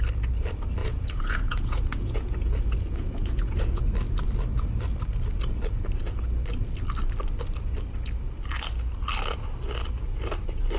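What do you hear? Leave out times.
Chewing and crunching of raw cabbage leaves eaten with rice noodles in fermented fish sauce, a steady run of crisp bites and wet mouth sounds.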